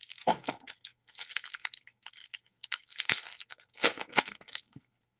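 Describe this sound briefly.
Trading card pack wrapping being torn open and crinkled by hand: an irregular run of tearing, crinkling and rustling noises with a few sharper cracks.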